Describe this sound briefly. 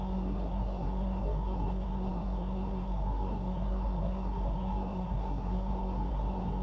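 Rally car engine idling steadily while the car stands still, heard inside the cockpit.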